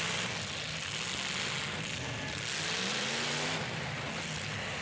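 Demolition derby cars' engines running and revving over a loud, steady din, with one engine climbing in pitch about halfway through.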